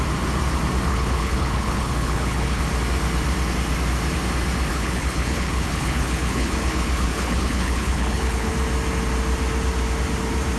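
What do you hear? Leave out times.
Engine-room machinery of a bulk carrier running steadily: a deep, constant rumble under a wide hiss.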